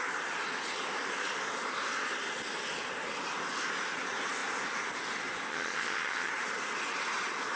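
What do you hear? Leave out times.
Lockheed L-188 Electra's four Allison 501 turboprop engines running steadily, an even rushing drone with a thin high whine held over it.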